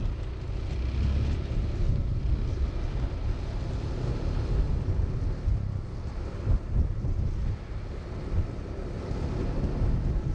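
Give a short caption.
Steady low rumble of inline skate wheels rolling over rough concrete, mixed with wind buffeting the microphone at skating speed.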